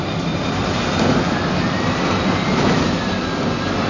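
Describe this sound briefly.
Interior running noise of a PAZ 320414-14 bus on the move, with a high whine over the drivetrain.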